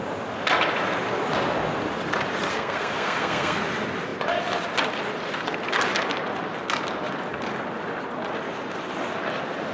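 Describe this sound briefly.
Ice hockey play echoing in an arena: skates scraping the ice, with sharp knocks of sticks, puck and bodies against the boards at scattered moments.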